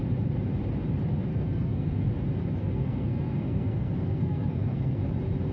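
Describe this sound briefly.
Steady cabin noise inside an Airbus A321neo during its descent: the low drone of the engines and the rush of air over the fuselage, with a faint steady hum running under it.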